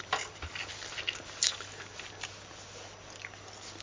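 A person chewing a mouthful of food, with scattered small clicks, the sharpest about one and a half seconds in.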